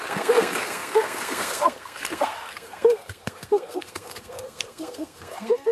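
Water splashing as a person wades through a shallow stream carrying a goat, then, about two seconds in, sharp snaps and rustling in brush. Short repeated calls come and go throughout.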